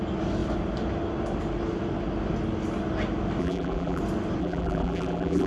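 Steady low machine hum with a constant faint tone, like a cooler or air-conditioning unit running, with a few faint ticks and a brief soft voice-like sound about five and a half seconds in.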